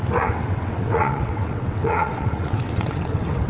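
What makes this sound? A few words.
dog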